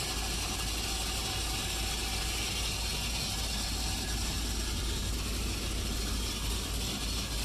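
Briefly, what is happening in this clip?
Turbocharged car engine running steadily, with the tinny, rattly noise that led its owner to find shiny copper-coloured metal in the oil filter. He fears internal damage.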